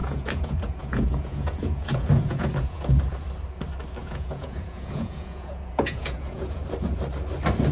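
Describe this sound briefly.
Foil-backed sound-deadening mat being pressed and smoothed by hand onto a truck cab's interior wall panel: scratchy rubbing and crinkling with scattered light taps and knocks.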